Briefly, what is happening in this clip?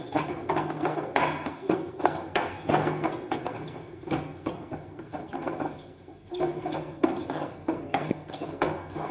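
Steel spoon stirring and scraping a thick chili-powder and roasted-coconut masala around a metal kadai.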